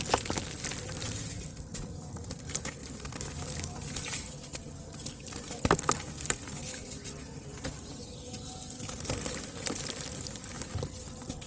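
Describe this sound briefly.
Hands crumbling and crushing lumps of dry soft dirt: irregular crunching and crackling, with gritty trickles as crumbs and powder fall onto a pile.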